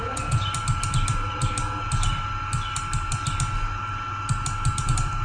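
Irregular, rapid clicking of a computer mouse, several clicks a second, over a faint steady high-pitched whine.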